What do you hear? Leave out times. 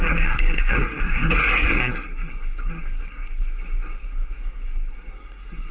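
Tow truck driving, its engine and road noise heard from the back of the truck.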